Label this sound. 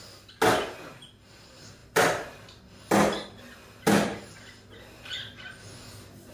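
knock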